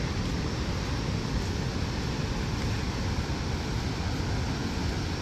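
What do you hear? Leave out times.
Khone Phapheng waterfall: a steady rush of the Mekong's water pouring over the falls and rapids.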